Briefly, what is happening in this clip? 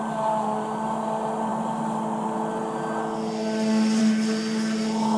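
OMP M1 micro electric RC helicopter in flight: the steady hum and whine of its motors and spinning rotors.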